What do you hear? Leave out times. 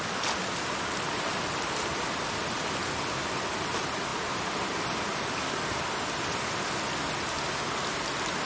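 Steady rushing of a big, fast-flowing river.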